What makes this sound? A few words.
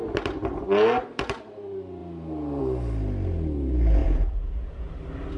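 car exhaust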